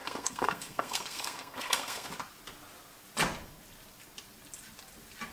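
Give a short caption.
Kitchen clatter while breakfast is cooked: pans, dishes and utensils knocking and clicking in a busy run of short sharp sounds.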